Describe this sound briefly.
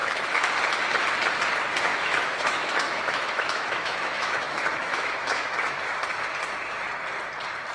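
Room full of guests applauding at the close of a speech: a brief hush.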